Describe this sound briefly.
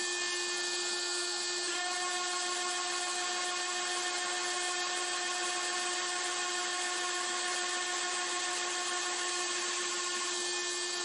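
Carbide 3D router spindle on a Shapeoko CNC machine running at speed with a steady high whine as its bit bores holes in black acrylic sheet.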